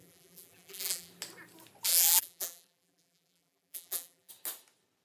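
Sharp, scattered metal clicks and taps as steel scroll-work is chiselled and worked loose from a flat iron grille. About two seconds in there is one louder, brief scrape.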